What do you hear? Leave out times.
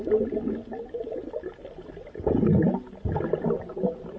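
Muffled underwater gurgling and bubbling, irregular.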